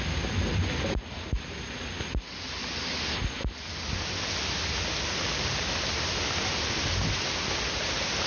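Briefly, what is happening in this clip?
Heavy rain falling steadily.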